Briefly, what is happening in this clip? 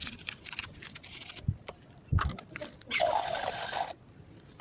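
Wet scrubbing and scraping on the plastic parts of a multimeter case with a toothbrush and a screwdriver tip.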